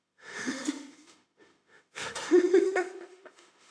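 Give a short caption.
A person's loud, short breathy bursts of air close to the microphone, about a dozen in a row.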